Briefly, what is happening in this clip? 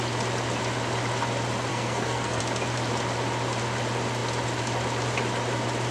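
Steady hiss of food cooking on the stovetop, from a stockpot of meat at the boil and eggplant frying down in oil, over a steady low hum, with a few faint ticks.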